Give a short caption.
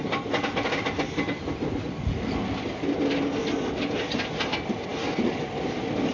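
Cold, dead CN 5700 Hudson steam locomotive, tender and baggage car rolling slowly past, pushed by a diesel locomotive rather than under steam.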